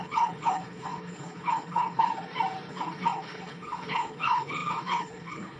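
A small animal crying in a fast run of short, high yelps, about three a second, over a steady low hum.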